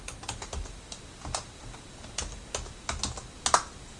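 Typing on a computer keyboard: irregular key clicks as a password is entered, with a louder keystroke near the end as the sign-in is submitted, over a steady low hum.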